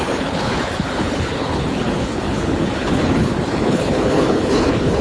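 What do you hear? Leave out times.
Intermodal freight train's cars rolling past at steady speed: wheels rumbling and clacking over the rail joints.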